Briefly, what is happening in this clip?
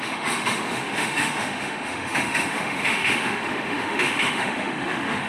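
Rajdhani Express LHB coaches rolling past at speed: a steady rumble of wheels on rail.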